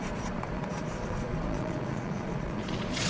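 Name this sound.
candy packet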